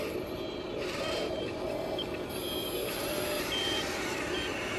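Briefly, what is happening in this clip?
Remote-control toy construction vehicles working in sand: a steady whir of their small electric motors, broken by several bursts of short, high, evenly spaced reversing beeps.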